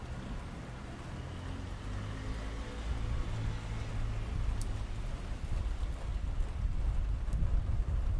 La Salud, Barcelona, Barcelona, España - Afternoon rain
Afternoon rain recorded from my bedrrom window.
22 September 2014, 17:00